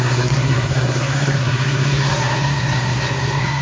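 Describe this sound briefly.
Caltrain diesel-electric locomotives passing with their engines running: a steady low diesel drone.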